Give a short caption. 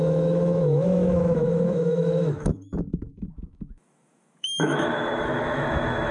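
Emax Hawk 5 racing quadcopter's brushless motors and propellers whining in fast flight.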